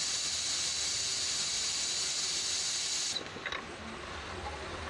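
Steady compressed-air hiss from the robotic palletizer's pneumatic gripper as it holds a cardboard tier sheet. The hiss cuts off abruptly a little over three seconds in, followed by a few light clicks.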